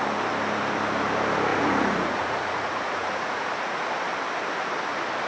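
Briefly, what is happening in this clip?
Waterfall running steadily.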